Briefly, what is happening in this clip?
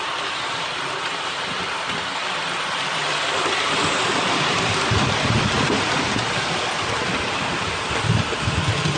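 Bemo model trains running on the layout's track: a steady whirring rumble of motors and wheels with rapid clicking over the rail joints.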